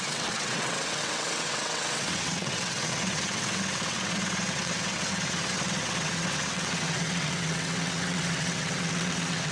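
Gas pressure washer's Honda single-cylinder four-stroke engine running steadily just after starting. Its pitch wavers briefly about one and a half seconds in, then holds level.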